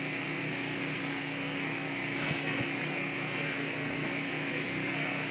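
Steady low mechanical hum, like a small engine running, with a regular pulsing beat, under a constant even hiss.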